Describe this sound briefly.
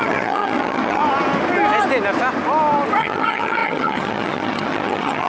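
Scattered shouts and calls from rugby players around a ruck, over the steady noise of a stadium crowd.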